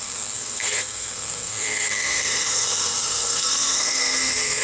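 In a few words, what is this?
checkering tool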